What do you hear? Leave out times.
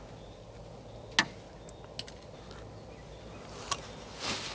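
A few sharp clicks and light knocks from a hand caulking gun being worked to push adhesive through a tube on its nozzle.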